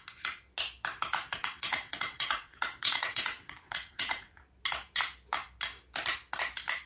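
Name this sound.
spoon in bowl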